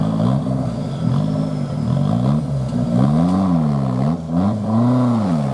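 Off-road competition 4x4's engine revving up and down under load as the truck climbs out of a deep mud hole on its winch line. Quick rev blips give way to two long swells in the second half.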